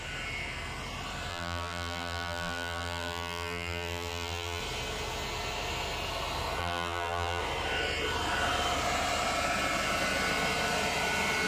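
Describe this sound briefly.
Massey Ferguson 165 tractor running steadily while pulling a pneumatic seed drill. The drill's air fan adds a continuous whine over the engine's hum.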